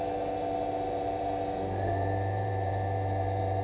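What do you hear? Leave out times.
Tormach 1100MX CNC mill's spindle running a 3/8-inch Kennametal HARVI III end mill at 5800 RPM, side-milling 1018 steel at 100 inches per minute: a steady, loud machining whine made of several steady tones.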